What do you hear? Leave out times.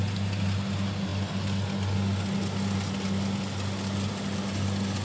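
Kubota DC70 rice combine harvester's diesel engine running steadily under harvesting load, with a deep, even hum.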